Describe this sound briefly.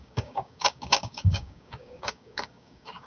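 Craft supplies being handled on a desk, with a plastic stencil among them.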